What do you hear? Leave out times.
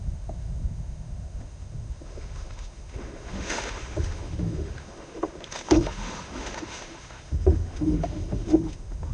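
Kayak on the water: swishing and splashing water with several sharp hollow knocks against the hull, over a steady low rumble of wind on the microphone.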